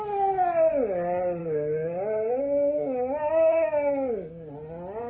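Siberian husky 'talking': one long wavering howl-like yowl whose pitch slides down low and back up several times. It drops briefly softer about four and a half seconds in, then rises again.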